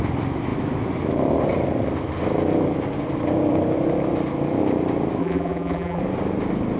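Motorcycle engine running steadily, its pitch wavering up and down a little.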